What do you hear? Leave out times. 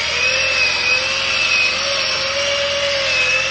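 Electric front winch on a Land Rover Defender 90 reeling in under load to pull the vehicle out of a muddy pond: a continuous motor whine whose pitch wavers and sags with the strain. The engine runs low underneath.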